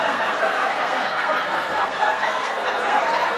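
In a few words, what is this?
audience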